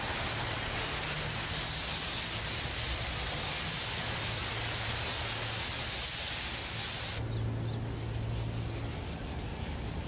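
Water jetting from a garden hose spray nozzle onto plants and a hard pad: a loud, steady hiss that cuts off abruptly about seven seconds in.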